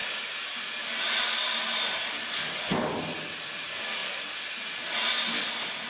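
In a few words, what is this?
engine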